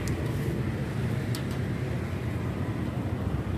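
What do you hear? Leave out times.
Steady low rumble of passing street traffic, with a few light clicks from the wire strainer baskets being handled in a steel soup pot.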